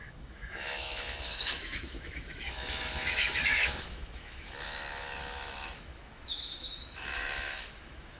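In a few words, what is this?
animal calls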